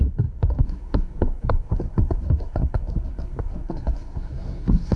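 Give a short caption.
Rod and reel being worked during a lure retrieve: rapid, irregular clicks and taps over a low rumble.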